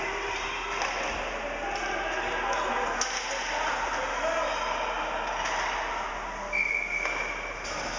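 Indoor ice rink during a youth hockey game: spectators talking indistinctly, with scattered knocks of sticks and puck. A short, steady high whistle tone sounds near the end.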